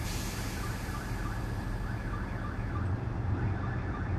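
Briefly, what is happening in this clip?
DR1A diesel multiple unit idling with a steady low hum while a level-crossing warning bell rings in rapid repeated strokes.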